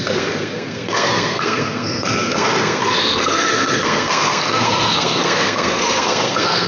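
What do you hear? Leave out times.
Pickleball play in a large gym hall: repeated sharp pops of paddles hitting the plastic ball through rallies, over a steady background of voices from around the hall.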